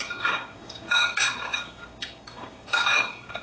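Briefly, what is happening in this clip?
Metal spoon scraping and clinking against a stainless-steel bowl: a series of short, ringing clinks.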